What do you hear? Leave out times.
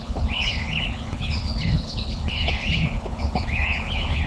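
Many small birds chirping in quick, scattered bursts over a steady low rumble, with a few faint knocks.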